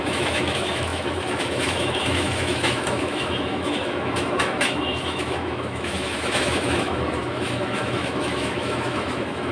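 Pot of water boiling on a gas stove burner, a steady rumbling hiss, with a few short crackles of a plastic instant-noodle packet being handled around the middle.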